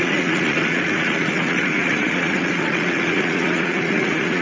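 Steady engine drone, a low hum with a few constant tones under a hiss, running evenly without change.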